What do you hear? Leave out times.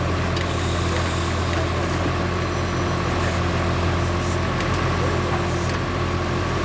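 Avant 528 compact loader's diesel engine running steadily under load as it powers the hydraulics of a backhoe attachment digging. It is a low drone with a steady, thin whine above it.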